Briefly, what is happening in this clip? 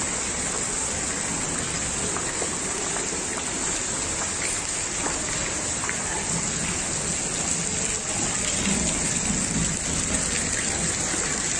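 Steady hiss and rush of heavy rain and floodwater flowing along a waterlogged street, with scattered small splashing ticks.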